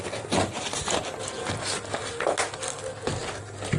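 Paper courier bag being torn open and crinkled by hand, with a few sharp rips, the loudest about half a second in and about two and a half seconds in.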